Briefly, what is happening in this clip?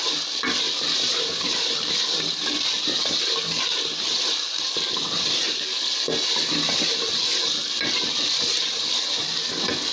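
Potatoes and onion-tomato masala sizzling as they fry in a metal pot, stirred with a wooden spoon that scrapes and knocks against the pot at irregular moments.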